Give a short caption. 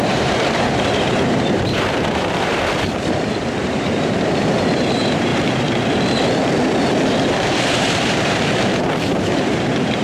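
Wind rushing over a helmet-mounted camera's microphone during a parachute descent under an open canopy: a steady, loud rumble that does not let up.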